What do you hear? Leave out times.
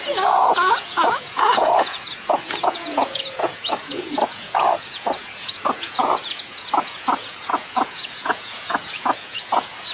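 A mother hen clucking in quick repeated notes while her chicks peep constantly in high, short falling cheeps.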